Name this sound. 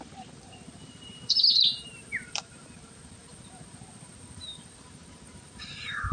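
bird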